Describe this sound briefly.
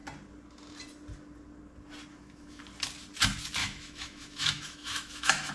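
Chef's knife slicing a peeled onion on a plate.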